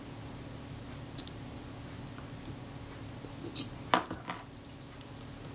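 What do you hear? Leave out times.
Scattered small, sharp metallic clicks and taps of a small screwdriver and tiny screws against a Kodak Retina IIIS camera body as the screws are driven in, over a faint steady hum.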